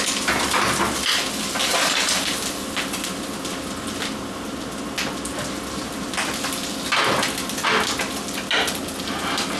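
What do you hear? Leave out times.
Food sizzling as it fries in a skillet.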